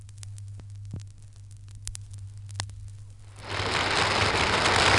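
Acetate disc playback surface noise: a low steady hum with scattered clicks and crackle. About three and a half seconds in, a much louder, even rush of noise comes in suddenly and holds.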